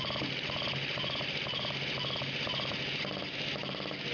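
Airsoft electric gun firing in rapid short bursts, a buzzing mechanical rattle repeated about three times a second, which stops about three and a half seconds in.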